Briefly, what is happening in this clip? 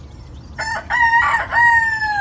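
A rooster crowing.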